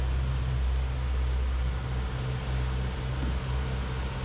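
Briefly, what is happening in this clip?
Yamaha 150 SHO outboard (a four-stroke V4) running steadily under way.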